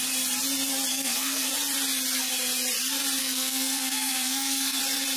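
Handheld electric angle grinder running steadily against a metal machine housing: a constant motor whine with a loud hissing scrape from the disc on the metal.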